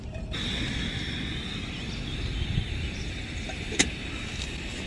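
Steady high-pitched outdoor hiss, with one sharp metallic click about three and a half seconds in as the lid is set on a small camping kettle sitting on a canister gas stove.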